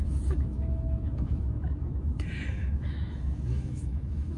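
Steady low rumble of a van driving, with engine and road noise heard from inside the passenger cabin.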